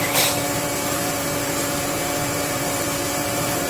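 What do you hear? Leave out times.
A steady electrical or mechanical hum carrying a few steady tones, with a scatter of brief taps and rustles from paper being handled and cut-out pieces being laid down.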